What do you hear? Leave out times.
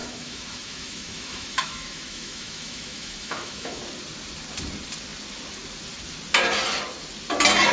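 Metal spatulas scraping and clacking on the steel of a Blackstone flat-top griddle as small potatoes are tossed, over a steady sizzle of them frying in butter.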